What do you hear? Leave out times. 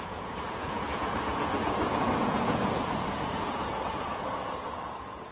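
A train passing by.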